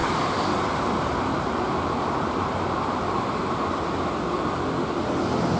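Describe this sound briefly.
A KTM Class 25 diesel locomotive hauling a passenger train draws closer, its engine heard as a steady rumble over a continuous background noise.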